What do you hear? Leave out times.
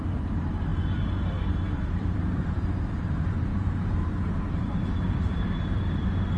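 Steady low mechanical hum, with a faint high whine coming and going above it.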